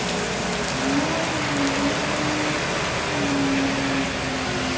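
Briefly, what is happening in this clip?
Combilift four-way forklift's engine running.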